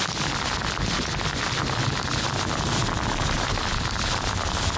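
Hailstones pelting down hard, a dense rattle of countless small impacts, with strong wind buffeting the microphone in a heavy low rumble.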